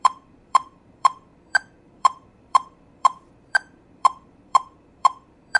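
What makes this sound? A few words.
metronome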